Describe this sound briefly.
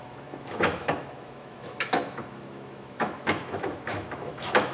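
Hand ratchet clicking in short runs of quick clicks as two bolts inside a truck door are tightened, with one louder metal knock late on.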